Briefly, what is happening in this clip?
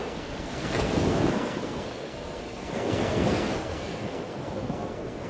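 Ocean waves breaking and washing in.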